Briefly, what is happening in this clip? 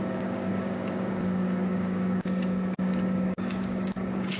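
Scattered light clicks and taps of gloved hands and a knife working cookie dough on a parchment-lined metal baking tray.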